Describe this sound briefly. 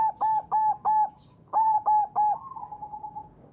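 Zebra dove (perkutut, local Majapahit type) cooing. A fast run of soft notes comes first.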